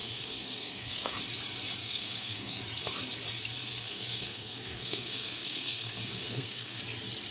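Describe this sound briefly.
Bathroom sink tap running steadily into the basin, with water for wetting the face before lathering for a shave.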